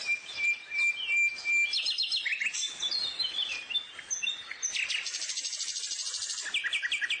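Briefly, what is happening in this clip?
Songbird singing: phrase after phrase of rapid trills and high chirps, with short pauses between phrases.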